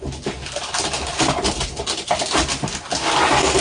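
Clear plastic bag around a plastic model-kit sprue rustling and crinkling as it is picked up and handled, with small clicks and crackles, growing louder toward the end.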